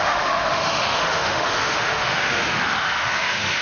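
Steady, loud engine noise from two low-flying aerobatic airplanes and a jet-powered truck racing along the runway with flame shooting from its exhaust.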